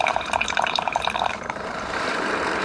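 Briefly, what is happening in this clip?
Single-cup coffee maker brewing.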